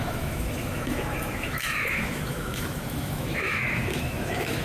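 Fingers mixing rice and fish curry on a steel plate, with soft squishing and small clicks, while a crow caws several times, about every two seconds.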